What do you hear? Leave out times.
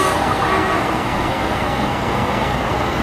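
Mack E7 six-cylinder diesel of a parked RD690S oil tank truck running steadily.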